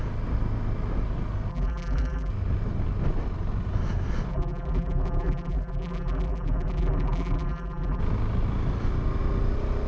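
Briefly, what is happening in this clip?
KTM 390 Adventure's single-cylinder engine running as the motorcycle is ridden along a rough dirt track, its pitch rising and falling a few times with the throttle.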